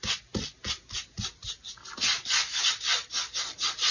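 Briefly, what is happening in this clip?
Paintbrush dry-brushing chalk paint over a textured lamp base.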